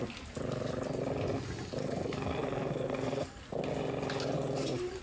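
Puppy growling over a piece of raw meat, guarding its food: three long, low rumbling growls with short breaks between them, after a brief louder noise right at the start.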